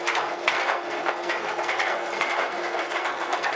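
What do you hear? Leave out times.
A roadheader's cutting head grinding into the coal and rock face: a loud, dense rush of crushing and crackling.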